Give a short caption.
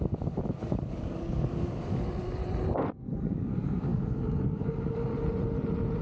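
Strong wind buffeting the microphone over the rumble of a Begode EX30 electric unicycle rolling on brick paving, with a faint steady hum from its hub motor.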